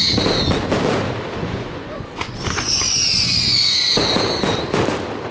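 Fireworks: two whistling rockets, each a whistle falling in pitch for about two seconds, the second starting about two seconds in, among sharp bangs and crackling.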